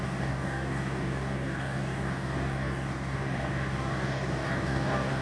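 Refrigerated truck's cooling unit running with a loud, steady motor drone and a constant low hum, heard from inside the truck's cab.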